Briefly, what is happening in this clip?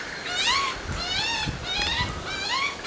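Little corellas calling over and over at a feeder.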